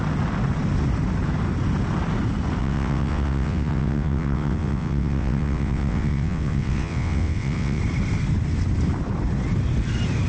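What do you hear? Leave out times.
Motorcycle engine running at road speed with wind buffeting the microphone, a loud steady rumble.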